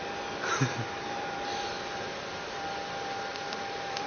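TIG welding arc on thin-walled metal tubing at a low setting: a steady hiss with a faint high, steady whine, the hiss growing brighter about one and a half seconds in.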